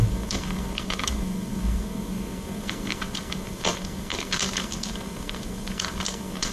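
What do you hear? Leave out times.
Typing on a computer keyboard: sharp key clicks in three short bursts, with a faint steady hum underneath.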